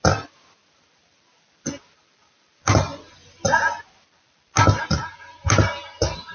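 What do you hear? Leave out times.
Computer mouse button clicks, some single and some in quick pairs, coming at irregular intervals with silence between them.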